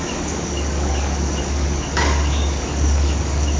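Crickets chirping in a regular beat over a steady low hum, with one sharp smack of a badminton racket striking the shuttlecock nearly two seconds in.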